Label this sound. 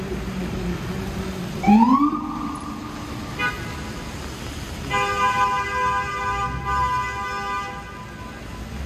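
emergency vehicle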